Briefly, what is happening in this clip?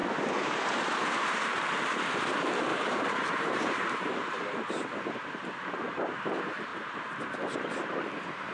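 Street noise: road traffic passing.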